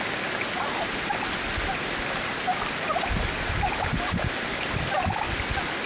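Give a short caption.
Wild turkeys making faint, scattered soft clucks while feeding.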